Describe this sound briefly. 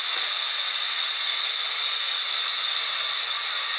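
Sawmill band saw running steadily while cutting a plank of red wood fed through its blade, a loud, even, high-pitched rushing noise.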